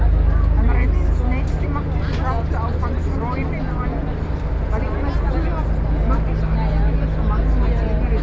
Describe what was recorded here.
On a Boat near the Berliner Dom